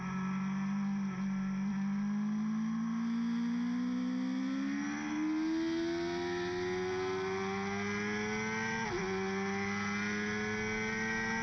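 2017 BMW S1000RR inline-four with Akrapovic headers and can, heard from onboard, holding steady revs through a corner and then accelerating hard. The pitch climbs steadily, broken by two quick upshifts, one about two-thirds of the way in and one just before the end.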